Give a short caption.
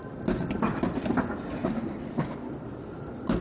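Bombardier Flexity Outlook streetcar rolling past close by, its steel wheels clattering over the track in three bursts of sharp clacks over a steady rumble.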